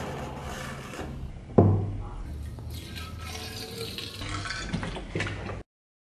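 Rust remover liquid poured from a plastic jug into a metal pipe clamped in a vise, a rushing pour heard over a few seconds, after a single sharp knock about one and a half seconds in.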